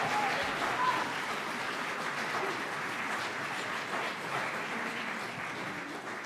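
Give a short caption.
Congregation applauding.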